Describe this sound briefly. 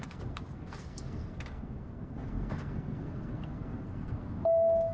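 Lorry engine heard from inside the cab, running steadily as the truck rolls slowly and easing off as it slows.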